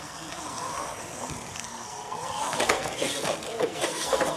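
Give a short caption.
Radio-controlled monster truck driving and jumping, with repeated sharp knocks and thuds as it lands and hits ramps, over spectators' background chatter.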